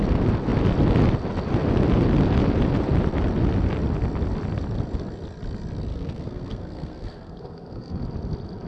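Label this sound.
wind noise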